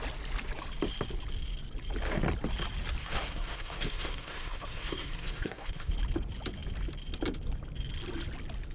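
Hooked catfish thrashing and splashing at the surface beside a kayak, in irregular bursts, the biggest splash about two seconds in. Wind buffets the microphone with a steady low rumble, and choppy water laps around the kayak.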